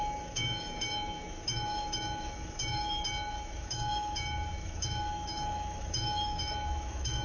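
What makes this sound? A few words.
crossing bell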